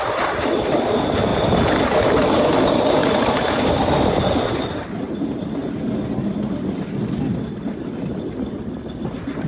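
Cambodian bamboo train (norry) running along the rails: its small engine and steel wheels clatter and rumble on the track. About halfway through the sound turns abruptly duller as the hiss drops away.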